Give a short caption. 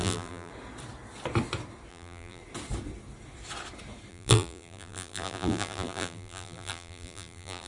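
Large ebieba leaves rustling and crinkling as they are folded into a cone and filled with cooked rice, with a few sharp knocks among the handling noise.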